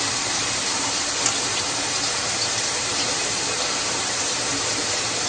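A water tap running steadily into a sink, left on to raise the humidity in the room.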